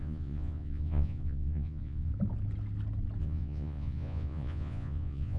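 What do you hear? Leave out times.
A steady low hum on a fishing boat.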